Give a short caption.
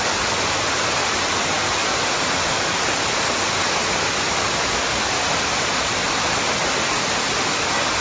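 Kapuzbaşı waterfall: a steady rush of falling water.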